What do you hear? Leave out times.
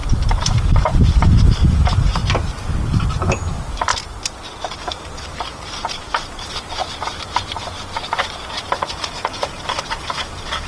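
Hand socket ratchet clicking in quick runs as bolts are run in and tightened during reassembly of a Honda B16A2 engine.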